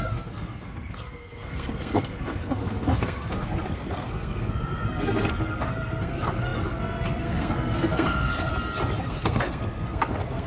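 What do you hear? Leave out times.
Autocar WX refuse truck working an automated side-loader arm: the diesel engine revs up and down to drive the hydraulics, giving a whine that rises and falls, with metal clanks from the arm and cart.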